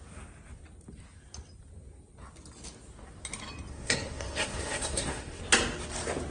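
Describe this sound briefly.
Small steel brackets and a welder's ground clamp handled on a concrete floor: a few sharp metal clinks and knocks after a quiet start.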